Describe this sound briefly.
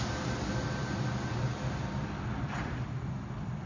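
MTR M-Train electric multiple unit standing at the platform while its doors close.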